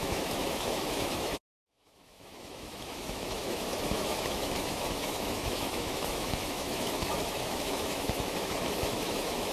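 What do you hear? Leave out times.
Steady, dense rain hiss with no pauses in the rainfall itself.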